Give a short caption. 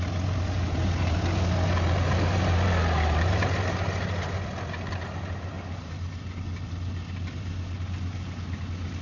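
Kubota rice combine harvester running while cutting and threshing.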